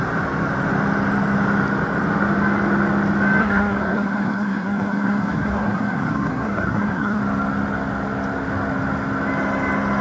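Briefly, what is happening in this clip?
Engine running steadily: a low, even hum that holds throughout.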